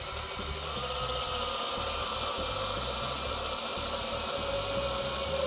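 Cordless drill driving a GRK R4 self-countersinking screw into melamine without pre-drilling: the motor whine runs steadily under load, then drops in pitch and stops near the end as the screw head seats.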